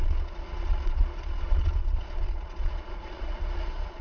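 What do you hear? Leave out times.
Trail motorcycle engine running under way, with heavy wind buffeting on the microphone.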